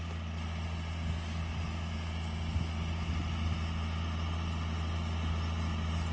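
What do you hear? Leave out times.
John Deere 4955 tractor's six-cylinder diesel engine running steadily under load while pulling a 30 ft air drill. The engine grows steadily louder as the rig comes close.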